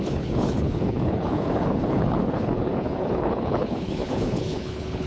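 Strong wind buffeting the microphone, with water rushing over choppy waves from a boat under way. A faint steady hum comes in during the last second or so.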